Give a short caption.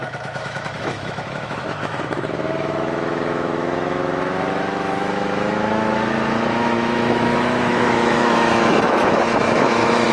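Snowmobile engine running under way on a snowy trail.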